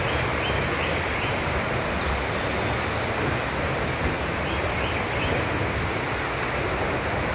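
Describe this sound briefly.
Steady rushing of water falling from the waterfalls, with a few faint high chirps over it.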